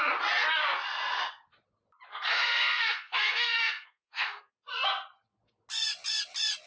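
Chicken calls: one long call of about two seconds, then after a short pause several shorter calls, and a quick run of short, sharp notes near the end.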